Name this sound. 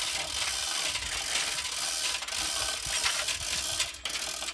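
chain hoist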